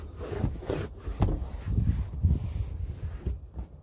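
A cloth towel rubbed in repeated wiping strokes over pleated car-seat upholstery, wiping off the grime loosened by steam cleaning.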